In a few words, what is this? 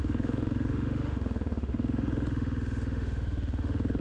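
ATV engine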